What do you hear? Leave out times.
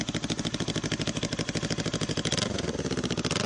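Kawasaki Ninja 400's parallel-twin engine running and being revved repeatedly in neutral through a homemade exhaust muffler made from a Red Bull can. The revs rise and fall over and over.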